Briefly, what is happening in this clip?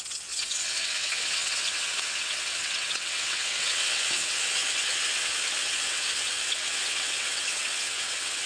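Bacon and sausages sizzling in a frying pan.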